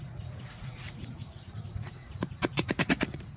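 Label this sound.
coconut shell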